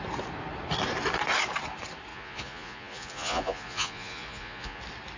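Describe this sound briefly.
Photocards being handled and slid into plastic card sleeves.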